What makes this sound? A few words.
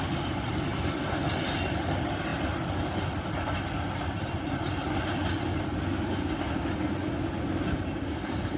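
train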